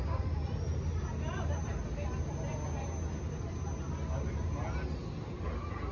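Steady low rumble of a passenger ferryboat's engine under the chatter of passengers on deck. A thin high whine holds and then falls away about four and a half seconds in.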